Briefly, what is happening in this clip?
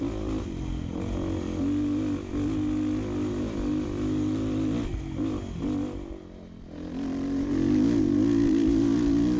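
Enduro dirt bike engine running under changing throttle on a trail.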